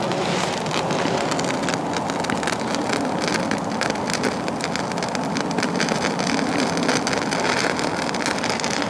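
Fat rope fire-starter tinder burning with a small open flame, giving off irregular small crackles and pops over a faint steady hiss.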